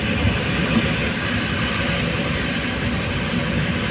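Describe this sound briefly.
Heavy diesel construction machinery running steadily: a concrete mixer truck, concrete pump and Kobelco hydraulic excavator.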